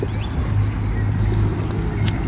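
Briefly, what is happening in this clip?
Outdoor ambience of an urban park: a steady low rumble of road traffic.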